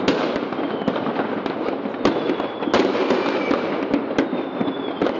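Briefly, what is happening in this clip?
Many fireworks going off at once: a dense, continuous crackle of bangs and pops, with a few short whistles among them.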